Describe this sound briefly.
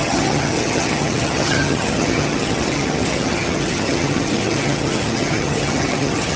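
Forging air hammer and shop machinery running with a steady rumble and low hum, and no regular run of hammer blows.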